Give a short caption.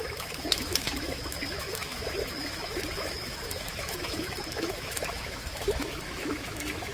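A stream trickling over rocks.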